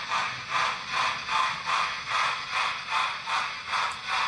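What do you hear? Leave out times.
Model steam locomotive running sound.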